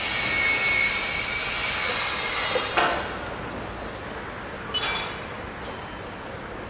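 Outdoor construction-site and city background noise: a steady wash of distant machinery and traffic. A faint high whine runs through the first few seconds, and the sound changes suddenly about three seconds in and again about five seconds in.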